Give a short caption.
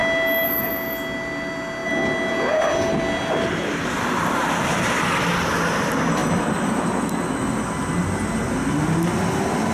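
Electric tram pulling away from a stop.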